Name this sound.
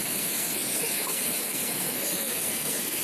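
waterfall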